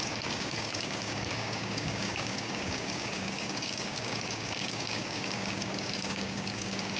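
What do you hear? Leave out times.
Steady rain falling on paving and standing water, with many sharp drop ticks through it, over a low steady hum.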